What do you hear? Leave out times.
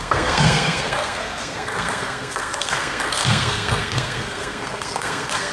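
Table tennis rally: the celluloid ball clicking off bats and the table, over voices in the hall.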